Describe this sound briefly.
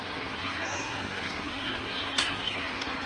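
Outdoor background noise with a few faint, short bird chirps scattered through it.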